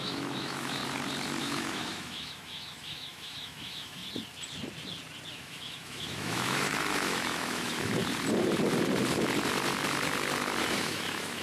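Small gyroplane's engine and pusher propeller running as it taxis with its rotor turning; the engine drops back for a few seconds, then is throttled up about six and a half seconds in and grows louder and rougher.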